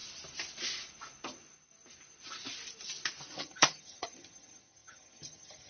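Mustard seeds beginning to crackle and pop in hot oil as they are tempered, with scattered sharp pops over a faint sizzle. The loudest pop comes a little past three and a half seconds in.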